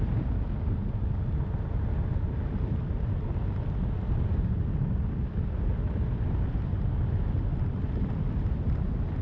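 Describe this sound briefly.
Steady low wind rush buffeting the microphone of a 2022 Yamaha Zuma 125 scooter riding along a road, with the sound of the moving scooter under it.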